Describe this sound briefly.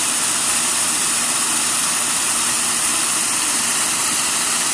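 Paddle wheel aerator running steadily in a pond: a constant motor hum under the even rush of its paddles churning and splashing the water.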